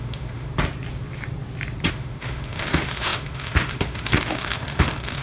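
A small clear plastic bag of craft supplies crinkling as it is handled, with scattered light clicks and taps; the crinkling grows denser about halfway through.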